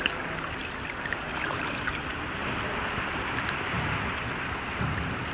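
Small waves lapping and sloshing against a camera held at the sea surface, an uneven low washing with scattered small splashy ticks.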